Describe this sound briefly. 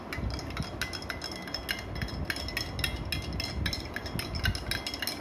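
Metal spoon stirring a powdered grape drink mix in a glass mug, clinking rapidly against the glass, which rings with each strike.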